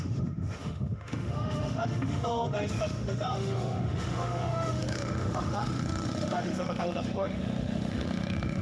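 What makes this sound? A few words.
boat engine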